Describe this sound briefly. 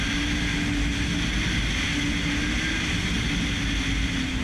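Polaris Fusion snowmobile's two-stroke engine running under throttle on the move.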